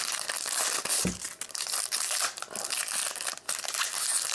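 The foil wrapper of a baseball card pack is torn open and crumpled by hand, giving a dense, continuous rustle of many small tearing and crinkling strokes.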